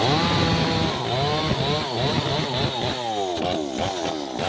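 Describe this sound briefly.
Two-stroke chainsaw revved up and down over and over while cutting brush and small wood, each rev a rise and fall in pitch.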